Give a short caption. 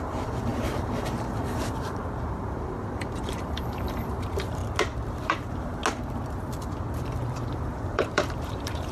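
Scattered sharp clicks and knocks, often in twos or threes, over a steady low hum, as a plastic bottle of charcoal lighter fluid is squeezed and handled over wood.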